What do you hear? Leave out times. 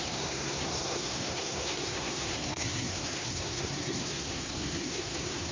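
Heavy rain pouring steadily onto wet pavement and parked cars, an even, unbroken hiss.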